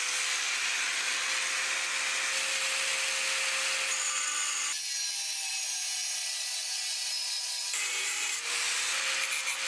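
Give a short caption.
Angle grinder with a thin cutting disc running under load as it cuts through aluminium plate: a steady high whine over harsh grinding hiss. The sound shifts abruptly several times.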